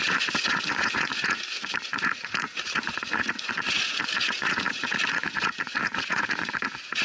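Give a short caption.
Skis scraping over packed, rough piste snow on a downhill run.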